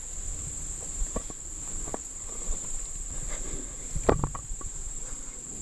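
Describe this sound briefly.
Insects droning on one steady high note, with footsteps and handling knocks as someone walks over a pine-needle forest floor.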